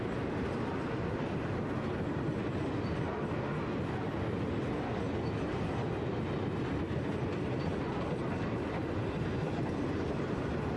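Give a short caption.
Empty grain hopper wagons rolling past, a steady, unbroken noise of wagon wheels on the rails.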